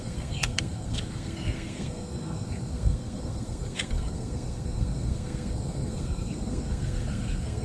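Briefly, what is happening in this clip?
Bass boat sitting on open water: a steady low rumble of wind and water against the hull. Occasional light clicks come from the angler's rod and tackle as he casts and works the lure, and there are a few faint, quick high chirps.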